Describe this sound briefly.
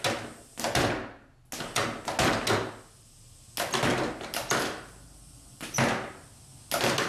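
Pneumatic cylinders on a wooden ground-breaker prop firing over and over, making the arms jerk up and drop back. Each stroke is a sudden knock with a short rush of air. There are about two dozen at uneven intervals, some in quick pairs.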